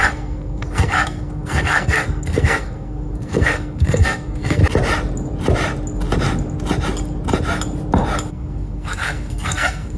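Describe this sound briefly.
Chef's knife slicing and dicing a tomato on a wooden cutting board, the blade knocking on the wood. After a few sparse knocks.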